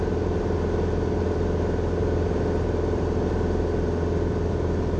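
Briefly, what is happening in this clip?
Grumman Tiger's four-cylinder Lycoming engine and propeller droning steadily in flight, heard from inside the cabin.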